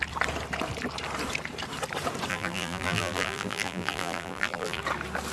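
A mini piglet eating watermelon flesh, smacking and chewing wetly in a quick, irregular run of small clicks.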